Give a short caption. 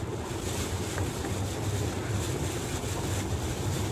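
Thin plastic bag crinkling and rustling in bursts as a bunch of cluster beans is shaken out of it onto a tray.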